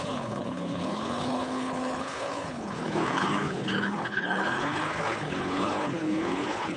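Car engine revving up and down several times while the rear tyres spin in a burnout, the tyres squealing from about three seconds in as the revving goes on.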